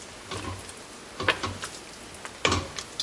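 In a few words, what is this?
immersion blender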